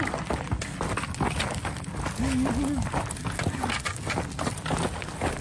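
Footsteps and dogs' paws on loose desert gravel: irregular crunches and clicks as people and dogs walk along the trail.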